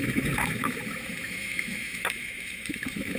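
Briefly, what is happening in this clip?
A scuba diver's regulator breathing underwater, recorded by a GoPro.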